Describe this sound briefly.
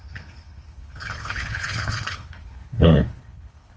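Handheld battery milk frother whirring in a glass of coffee, its whisk churning the liquid with a faint swishing hiss.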